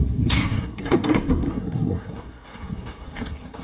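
Cows' hooves clopping on a muddy concrete yard as the cattle walk past. A sharp clatter comes about half a second in, with a couple more knocks around a second.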